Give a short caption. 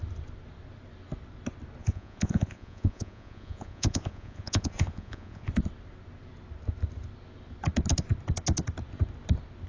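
Typing on a computer keyboard: irregular keystrokes in short runs.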